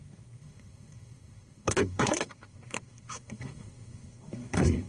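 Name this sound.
knock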